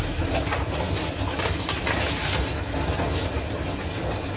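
A sheet of printed paper rustling as it is handled against a kitchen knife's edge to test its sharpness, with a few light ticks.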